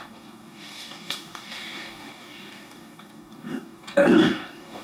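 A person's short, loud throat noise about four seconds in, with a softer one just before it.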